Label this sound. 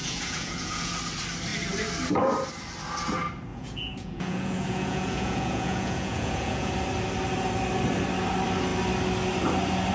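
wood planer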